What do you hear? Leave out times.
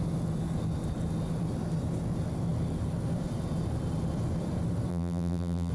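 Car cabin noise at steady road speed: a steady low engine drone and tyre rumble, heard from inside the car.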